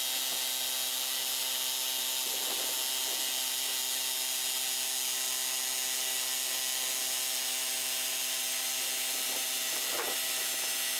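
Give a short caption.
Portable bandsaw mill running: its engine drones steadily as the band blade saws through a log.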